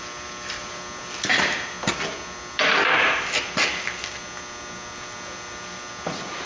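Scrapes and knocks of parts being handled during ATV reassembly, the loudest a sharp clunk about two and a half seconds in, over a faint steady electrical hum.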